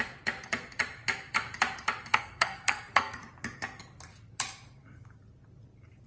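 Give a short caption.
A fork clinking against a small glass bowl while stirring thick horseradish-mayonnaise sauce.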